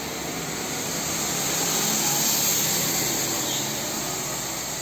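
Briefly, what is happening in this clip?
A two-car PESA SA134 diesel multiple unit pulls out of the station.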